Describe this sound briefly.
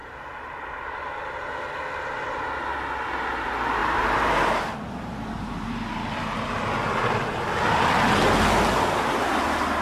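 A 2015 Mazda 6 wagon driving past on a winding road, its engine note and tyre noise building as it approaches.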